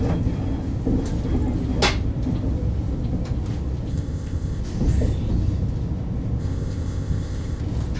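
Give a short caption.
KTX high-speed train running, heard from inside the passenger cabin as a steady low rumble, with a few sharp clicks.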